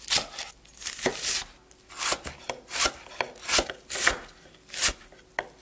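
Chef's knife chopping a yellow onion on a wooden cutting board: a string of sharp, irregular knife strokes, about two a second, as the onion is sliced and diced.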